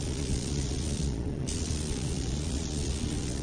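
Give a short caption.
Tuba TH101AG gravity-feed paint spray gun with a 1.4 mm fluid tip, hissing steadily as it sprays paint onto a car bumper.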